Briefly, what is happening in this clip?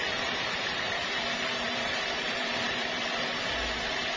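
Band sawmill running steadily, its blade ripping lengthwise through a squared waru gombong log, with a steady high whine over the noise of the cut.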